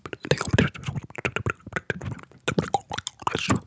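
Mouth sounds made right up against a condenser microphone: a fast, irregular run of clicks, pops and short breathy voice bursts, like beatboxing.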